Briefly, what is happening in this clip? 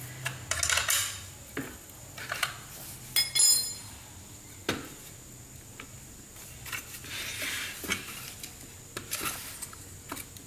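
Metal clinks and scrapes of a wrench and steel chainsaw parts being handled while the guide-bar nut is fitted and tightened.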